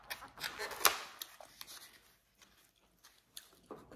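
Foam takeout clamshell being handled and tilted: scattered small clicks, taps and creaks of the styrofoam, the sharpest about a second in, with a few fainter ones later.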